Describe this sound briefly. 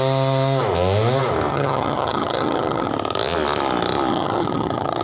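Stihl 070 two-stroke chainsaw cutting into a mango log, its engine pitch dipping and recovering as the chain loads in the cut. From about a quarter to under half way in, the engine sound turns rough and uneven before settling back into the steady cutting note.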